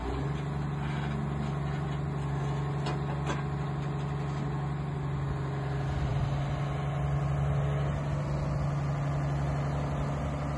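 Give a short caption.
Cat 140H motor grader's diesel engine idling steadily.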